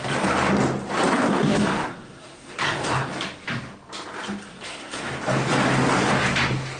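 A PC tower case being turned around by hand: irregular scraping and rubbing noises as it is moved, with one sharp knock about one and a half seconds in.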